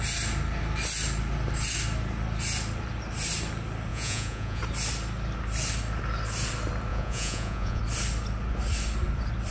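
Footsteps on a paved sidewalk, a little more than one step a second, each a short gritty scuff, over a steady low rumble.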